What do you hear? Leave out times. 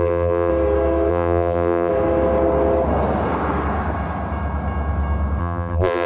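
New Mexico Rail Runner Express commuter train sounding its multi-chime horn as it approaches, a long blast, a short one and another long one, over a low diesel drone.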